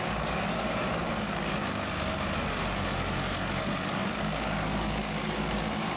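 Massey Ferguson tractor's diesel engine running steadily at a low, even speed.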